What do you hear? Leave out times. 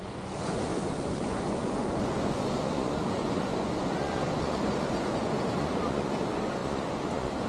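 Ocean surf washing on a sandy beach, with wind buffeting the microphone.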